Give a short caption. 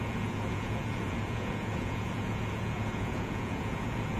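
Steady drone of a sand barge's unloading machinery: a constant low hum with a fainter steady higher tone over a rushing noise, unchanging throughout.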